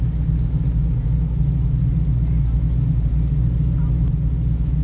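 Car engine idling with a steady, deep low-pitched rumble, heard close up from the hood of the car.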